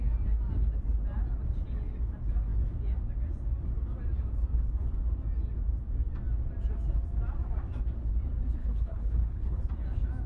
Kopli, Tallinn, Estonia - On the tram from Balti Jaam to Kadriorg
Young people discuss relationship issues
12 June, 14:34